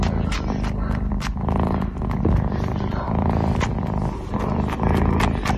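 Ginger kitten purring steadily and faintly, a low pulsing rumble, with soft scattered clicks over it.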